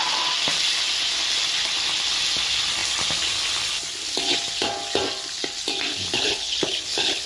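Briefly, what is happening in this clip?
Oil sizzling in a wok around frying shallots, garlic and fresh chilies.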